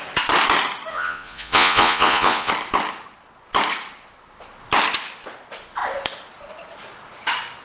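BB guns firing: a string of sharp pops, a rapid cluster about one and a half seconds in, then single shots roughly a second apart.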